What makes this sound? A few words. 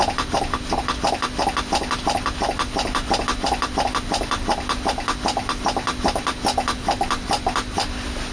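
vacuum pump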